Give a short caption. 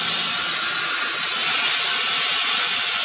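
Conair InfiniPro hot air spin brush running, a steady rush of blown air with a thin high motor whine.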